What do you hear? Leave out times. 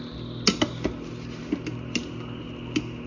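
Metal spoon knocking and scraping against a stainless steel pot as cooked rice is stirred and fluffed.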